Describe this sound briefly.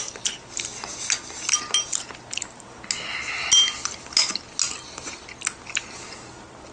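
A fork clinking and scraping against the dish as canned ravioli is eaten, in repeated sharp clinks that come in clusters, with chewing in between.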